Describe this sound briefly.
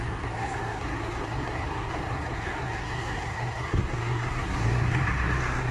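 Vehicle engine running steadily.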